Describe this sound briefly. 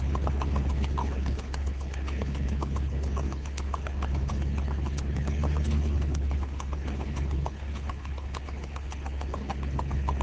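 A gaited horse's hooves clip-clopping on asphalt in rapid, even beats as it moves in a smooth, fast gait. A steady low engine hum runs underneath.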